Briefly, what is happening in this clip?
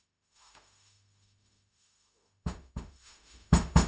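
Wooden soap loaf molds full of fresh cold-process soap batter knocked down on a countertop in short runs of thuds, tapping the air bubbles out of the batter.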